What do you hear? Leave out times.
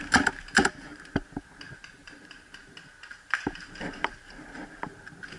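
Paintball markers firing: sharp pops in scattered clusters.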